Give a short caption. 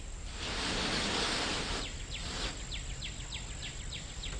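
Outdoor ambience.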